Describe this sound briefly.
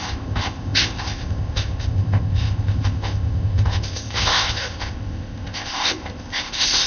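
Chenille pipe cleaners being pulled through a metal wire wreath form and twisted tight, making soft scratchy rubbing and rustling against the wire and foam board, over a low steady hum.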